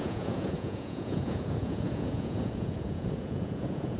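Loud, steady wind buffeting on the camera microphone while travelling along a road on a moving vehicle.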